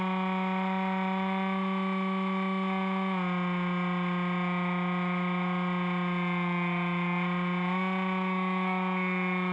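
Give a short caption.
Electric motor and propeller of a Superfly RC foam airplane, heard from its onboard camera, running with a steady whine.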